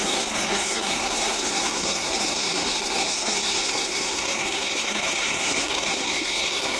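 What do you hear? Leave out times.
A few light clinks.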